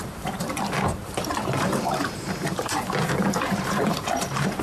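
A horse chewing and crunching carrot and apple treats as it noses around a plate, in an irregular run of crunches and small clicks, with one sharper click about three seconds in.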